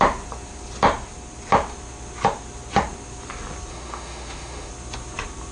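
Knife chopping vegetables on a cutting board: five sharp chops spaced under a second apart in the first three seconds, then a few faint light taps.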